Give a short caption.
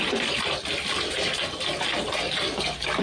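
Milk squirting from a Holstein-Friesian cow's teats into a steel bucket during hand milking: a steady run of splashing squirts into the pail.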